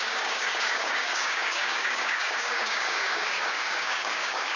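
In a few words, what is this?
audience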